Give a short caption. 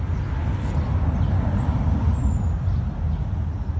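Outdoor ambience.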